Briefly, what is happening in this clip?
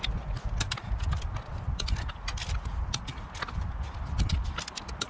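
Ratcheting torque wrench tightening car wheel nuts to 125 Nm, a run of sharp, irregular clicks over a low rumble.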